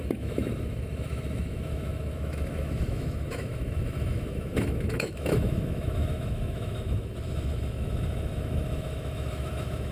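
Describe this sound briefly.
Boat engine idling steadily.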